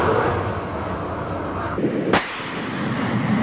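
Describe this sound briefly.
BrahMos supersonic cruise missile launching from a ground launcher.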